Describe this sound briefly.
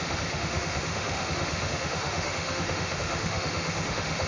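A.B. Farquhar steam traction engine running steadily.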